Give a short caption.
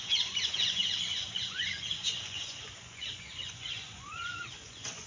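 Birds chirping and calling: many short rising chirps.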